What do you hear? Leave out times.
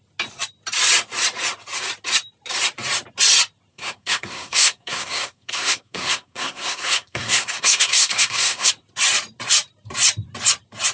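Wide painting knife scraped across a stretched canvas in repeated strokes, spreading and pulling the paint. The strokes come in runs.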